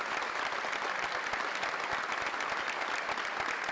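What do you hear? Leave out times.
Audience applauding loudly and steadily, many people clapping at once, for an award winner just announced.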